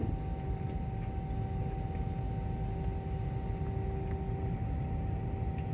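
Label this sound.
jet engine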